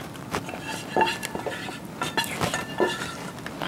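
Sauce being scraped out of a saucepan into a glass baking dish with a silicone spatula: soft scraping with light knocks and clinks against the pan and dish, the sharpest about a second in and again near three seconds.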